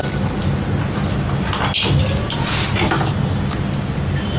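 A spoon stirring liquid curry in a steel pot, knocking sharply against the pot about two seconds in and more lightly about a second later, over a low steady hum.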